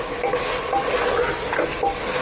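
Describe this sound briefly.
Wooden spatula stirring and scraping a thick vegetable masala of carrots, peas and potatoes in a pressure cooker pot, over a faint sizzle of frying.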